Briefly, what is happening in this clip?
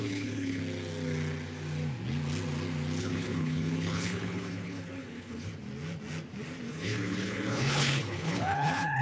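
A 1,500-horsepower competition monster truck's supercharged V8 revving hard, its pitch climbing and dropping again and again with the throttle as the truck drives over the dirt course.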